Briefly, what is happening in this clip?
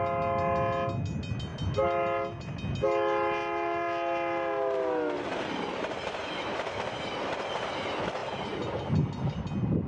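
VIA Rail F40PH diesel passenger train rolling past over the rails.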